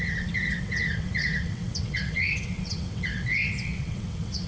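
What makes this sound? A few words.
birds, sizzling food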